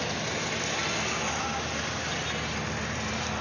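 Small motorcycle engine running steadily while riding, under a constant rush of road and wind noise.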